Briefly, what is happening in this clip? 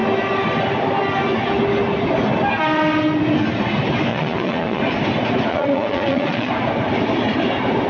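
Indian Railways passenger trains passing at speed.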